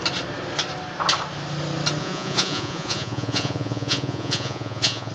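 Metal cooking utensil clicking against a wok about twice a second, over a low, steady motor hum.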